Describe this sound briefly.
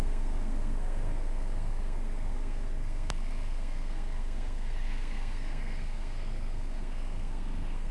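Nissan Expert's engine idling steadily, a low even rumble heard from inside the cabin.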